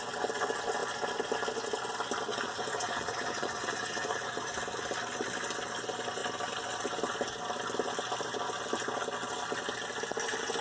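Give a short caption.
Water running and splashing steadily in an aquaponic system, a stream pouring and falling into the water.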